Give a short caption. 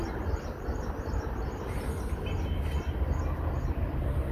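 Outdoor ambience.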